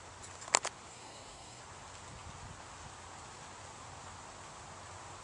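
Steady soft outdoor hiss of trees and air, with two sharp clicks close together just under a second in.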